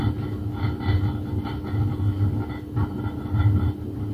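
Electric rice cooker cooking rice: a low, uneven rumble of boiling that swells and fades every half second or so, over a steady low hum.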